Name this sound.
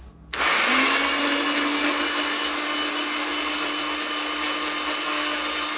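mixer grinder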